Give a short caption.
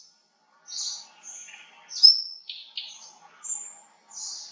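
Small songbird singing.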